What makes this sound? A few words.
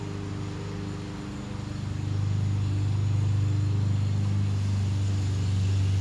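machine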